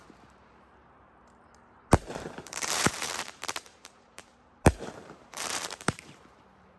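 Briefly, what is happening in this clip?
Brothers Pyrotechnics 'Super Stock Car' 16-shot firework cake firing.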